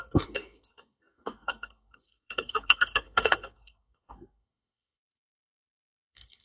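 Steel bearing-puller parts clicking and clinking as the split collar halves and retaining ring are seated by hand around a differential carrier bearing. The clicks come in several quick clusters and stop about four seconds in.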